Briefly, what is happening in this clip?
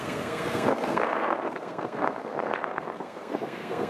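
Hitachi hydraulic excavators working under load, their diesel engines and hydraulics running while the bucket drops soil into a dump truck's steel bed, with frequent crunching and clattering of earth and clods.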